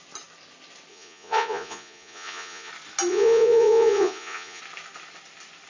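Greens sizzling in hot oil in a frying pan while chopsticks stir them. About three seconds in, a steady high tone lasting about a second stands out as the loudest sound.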